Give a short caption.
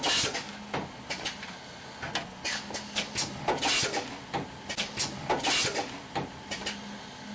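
GGS-118 P5 automatic plastic ampoule filling and sealing machine running.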